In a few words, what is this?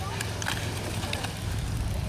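wind noise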